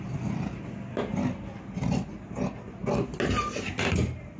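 Scissors cutting a sleeve piece of blouse cloth: a series of uneven snips with the cloth rustling, and a sharper knock about four seconds in.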